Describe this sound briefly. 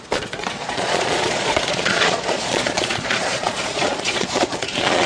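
Salt-coated pearl spot fish being rubbed and handled in an aluminium basin: gritty crunching of coarse salt, with many small knocks and clinks against the metal tub.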